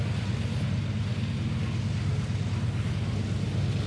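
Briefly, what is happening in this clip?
Loaded coal hopper cars rolling past steadily with a low rumble of wheels on rail.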